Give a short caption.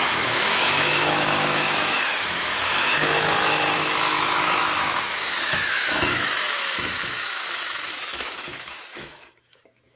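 Ryobi corded jigsaw cutting through plywood along a curved line, its motor speed rising and falling as the blade is steered.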